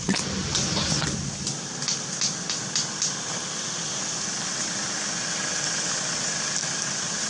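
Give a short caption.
Steady outdoor background hiss.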